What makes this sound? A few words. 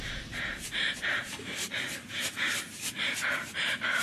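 breathing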